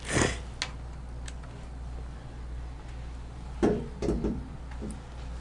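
Scattered faint clicks and knocks, with a few short rustles, over a steady low hum: studio gear and cables on a desk being handled.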